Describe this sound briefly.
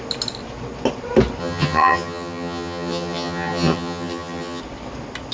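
Handling noise as metal fan-motor parts and tools are picked up and moved: scattered clicks and knocks.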